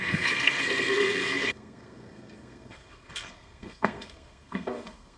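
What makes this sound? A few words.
water pouring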